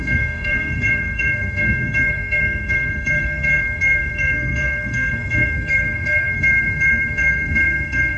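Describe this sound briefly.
Level crossing warning bell ringing in a rapid, even string of dings while the boom gates are down for an approaching train, over a low rumble.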